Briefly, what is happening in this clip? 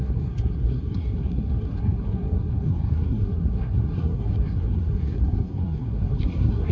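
Airbus A320 cabin noise during the landing rollout: a loud, steady low rumble from the engines and the wheels on the runway.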